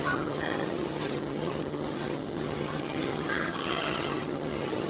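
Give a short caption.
A single cricket chirping.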